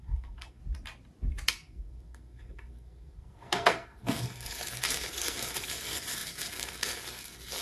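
Plastic packaging being opened by hand: a few light clicks and taps, then a sharp rustle about four seconds in and continuous crinkling and tearing through the last few seconds.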